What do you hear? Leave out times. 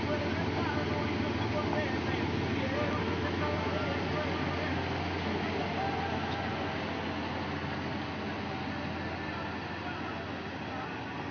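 Dodge Ram 1500 pickup's engine running steadily as the truck backs down a driveway, growing slowly fainter as it moves away.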